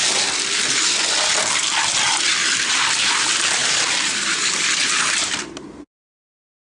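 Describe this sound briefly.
Two 1:64-scale die-cast stock cars rolling down a gravity race track, a steady rolling rattle of small wheels on the track lanes.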